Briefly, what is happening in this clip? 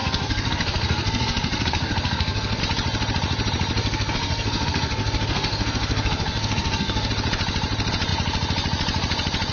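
Homemade circular saw bench running steadily, its motor drone and spinning blade ripping waru (sea hibiscus) wood into rafter strips.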